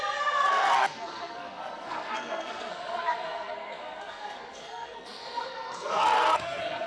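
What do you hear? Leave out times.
Basketball game in an echoing sports hall: the ball bouncing on the court and players' voices calling out.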